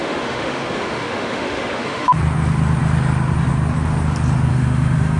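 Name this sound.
background noise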